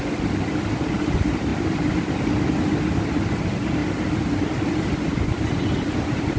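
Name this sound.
hum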